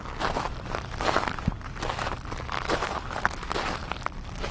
Soundscapes > Nature
Footsteps Gravel some wind
wind, field-recording, Footsteps, Australia, nature, bush, Gravel